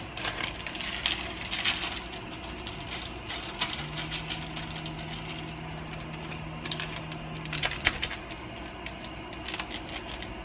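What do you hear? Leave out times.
Plastic ramen seasoning packets crinkling and ticking as they are handled, shaken and emptied over a pot, with scattered small clicks.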